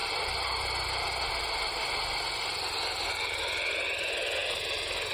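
Steady radio static hiss from a handheld PMR radio's speaker, its squelch open on a noisy channel with no clear voice.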